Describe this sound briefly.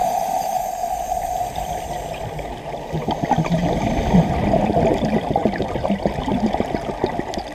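Scuba diver's regulator breathing, heard underwater.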